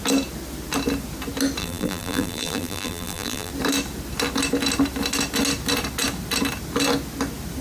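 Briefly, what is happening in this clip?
Sharp metal clicks and light knocks as a gas-cartridge holder is screwed onto the stainless-steel head of an espuma whipping siphon.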